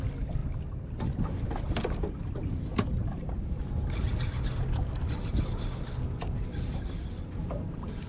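Wind buffeting the microphone as a low steady rumble, with scattered short knocks and clicks from handling on the boat's deck.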